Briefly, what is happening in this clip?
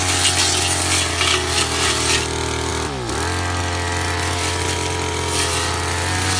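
Ogawa backpack brush cutter's two-stroke engine running at high speed while the cutting head slashes through dense weeds, with frequent sharp hits as it strikes the brush.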